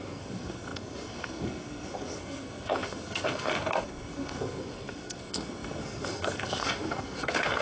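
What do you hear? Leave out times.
Small plastic spinning top twirled by fingers on a stack of paper, giving three short clusters of light clicks and taps as it knocks against the paper.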